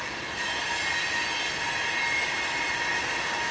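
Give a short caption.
Wheel flange squeal from loaded coal hopper cars rounding a curve: a loud, steady high-pitched squeal of several tones at once, shifting in pitch now and then, over the rolling rumble of the train.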